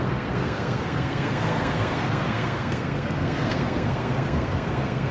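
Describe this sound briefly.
Steady, loud traffic noise from a busy street.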